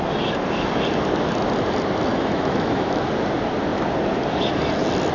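Steady rushing of a large, fast river's current, even and unbroken.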